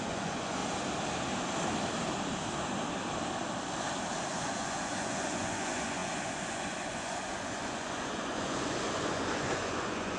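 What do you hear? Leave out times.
Steady rushing of breaking surf on a beach, with wind buffeting the microphone.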